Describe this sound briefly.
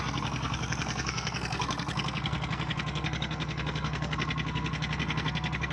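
Engine of a homemade Khmer farm truck.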